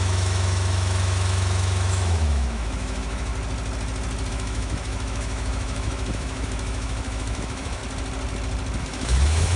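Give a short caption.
Container side lifter's engine running steadily.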